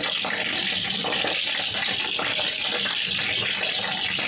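Battered squid rings and French fries deep-frying in hot oil, a steady sizzle, with a few light clicks as chopsticks and a fork turn the rings in the pan.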